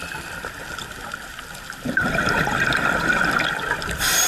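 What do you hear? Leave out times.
Underwater sound of scuba breathing: a steady gurgle of regulator bubbles.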